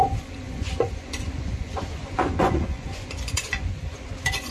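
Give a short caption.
Kitchen clatter: metal utensils clinking and knocking against pots, pans and dishes during cooking.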